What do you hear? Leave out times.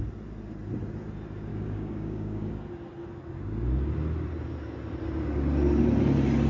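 A motor vehicle engine running nearby.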